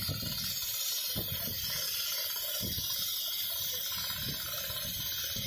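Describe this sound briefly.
Richpeace non-stop computerized sewing machine running as its head stitches across a quilted panel: a steady, loud hiss with irregular low thuds underneath.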